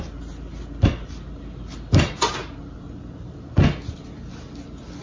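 A large sweet potato with a kitchen knife wedged in it being knocked down onto a plastic cutting board to drive the stuck knife through: four heavy thumps, the third followed quickly by a lighter knock.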